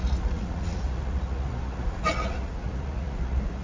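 A bite into a crusty bánh mì baguette, with faint crunching near the start, then chewing, over a steady low background rumble. A brief pitched sound comes about halfway through.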